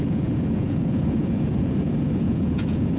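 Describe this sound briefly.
Steady low drone inside the cabin of an Airbus A320-232 in flight: engine noise from its IAE V2500 turbofans mixed with rushing airflow, with a few faint clicks.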